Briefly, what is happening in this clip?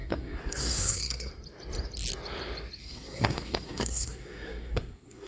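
Spinning reel whirring and clicking in short, uneven spells as a hooked carp is reeled in, with several sharp clicks along the way.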